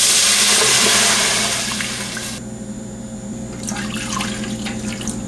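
Milk poured from a steel tumbler into a hot pot of frying butter, garlic and green chillies. A hiss starts as the milk hits the pan and fades over about two seconds, followed by quieter pouring and small clicks.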